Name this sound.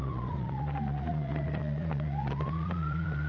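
siren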